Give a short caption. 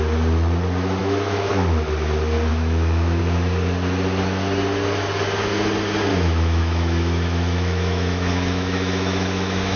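Nissan GT-R R35's twin-turbo 3.8-litre V6 under load on an all-wheel-drive chassis dyno.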